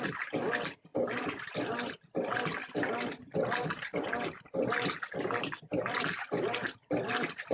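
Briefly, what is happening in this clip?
Brastemp 15 kg top-load washing machine agitating a queen-size bedspread in water: rhythmic sloshing and churning in quick, short, regular strokes, each broken by a brief pause.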